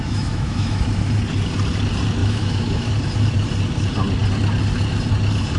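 Outboard motor of a small fishing boat idling with a steady low hum, under a haze of wind and water noise.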